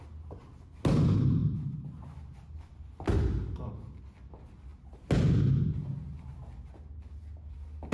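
Three palm strikes smacking a leather focus mitt, about two seconds apart, each a sharp loud slap followed by a short echo.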